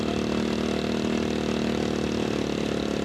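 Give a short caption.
Crosskart's Predator 459 single-cylinder engine running hard at a steady high pitch through a lap, heard onboard.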